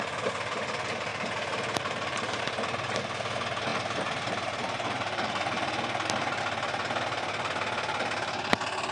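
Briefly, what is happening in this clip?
John Deere tractor's diesel engine running steadily under load while pulling a rotary tiller through soil.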